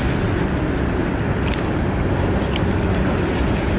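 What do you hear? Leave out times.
Wind rumbling on the microphone, with a few faint ticks.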